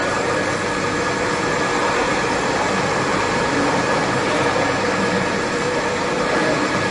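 Metal lathe running steadily with a steel bar spinning in the chuck: an even machine hum with a faint steady whine.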